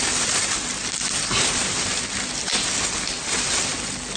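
Cooked crayfish shell cracking and tearing as hands in disposable plastic gloves pull it apart, with the gloves crinkling. There are a few sharp cracks, the loudest about two seconds in.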